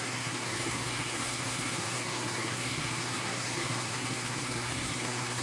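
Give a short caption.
Band sawmill running with its blade cutting through a log: a steady mechanical drone with a dense hiss of the blade in the wood.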